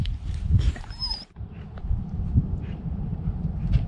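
Shar-pei dog giving a short high whine about a second in, among a few light clicks. Then a sudden break, followed by a steady low rumble.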